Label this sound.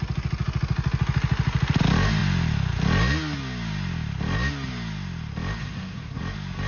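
motorcycle engine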